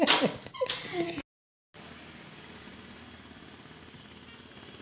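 Brief talk, then after an abrupt cut a steady low engine hum.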